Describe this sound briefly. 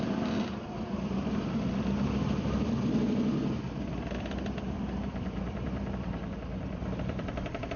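Muscle car V8 engines running steadily.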